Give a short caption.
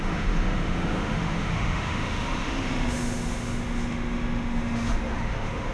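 City bus engine and drivetrain heard from inside the passenger cabin while the bus drives, a steady rumble with a whine that slowly shifts in pitch as it changes speed.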